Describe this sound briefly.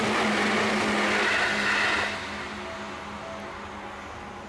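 A yellow Seibu electric commuter train passes close by through a level crossing, wheels rumbling on the rails under a steady motor hum.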